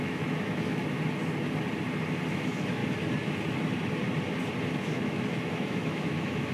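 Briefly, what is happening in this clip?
Combine harvester running steadily while harvesting, heard from inside the cab: a loud, even engine and threshing drone.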